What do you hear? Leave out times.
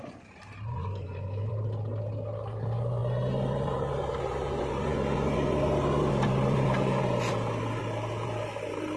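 JCB 3DX backhoe loader's diesel engine running and revving up and down as the front loader bucket digs into soil and lifts it, with a few short knocks of the bucket along the way.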